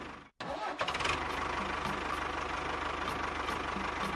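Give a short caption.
Tractor engine running steadily at idle with a faint regular knock.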